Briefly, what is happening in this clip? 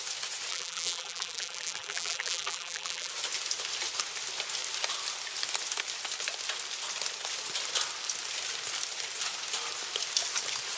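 Hail pelting down in a heavy downpour: a dense, steady hiss of countless small pellets ticking on a concrete wall ledge and a roof.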